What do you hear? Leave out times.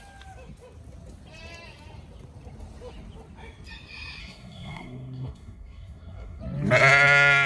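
Sheep and lambs bleating: a few scattered calls.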